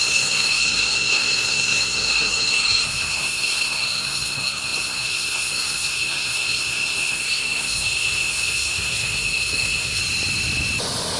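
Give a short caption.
F-15E Strike Eagle jet engines running on the ground: a steady high turbine whine over a loud rushing hiss.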